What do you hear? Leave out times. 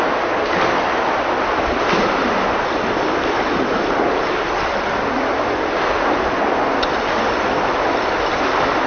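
Underwater swimming-pool sound: a steady muffled rush of water, with faint clicks and splashes as a swimmer strokes along the surface overhead.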